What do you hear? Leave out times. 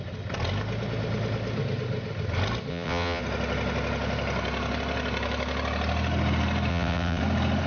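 SAME Laser 110 tractor's diesel engine running while the tractor skids logs, its engine speed shifting up and down several times.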